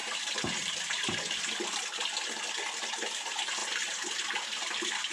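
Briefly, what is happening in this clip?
Water running and splashing steadily, with crushed quartz gravel swishing and clicking in a gold pan as it is swirled.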